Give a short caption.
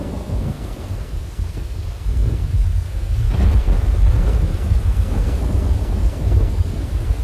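Thunderstorm: low rolling thunder over a steady hiss of rain.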